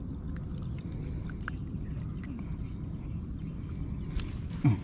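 Steady low rumble, with a few faint clicks as a hook is worked out of a red tilapia's mouth by hand. Near the end comes a brief sound that drops in pitch, the loudest thing heard.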